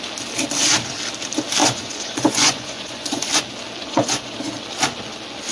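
Large kitchen knife chopping leafy greens and stems on a wooden cutting board: irregular knocks of the blade striking the board, about two a second.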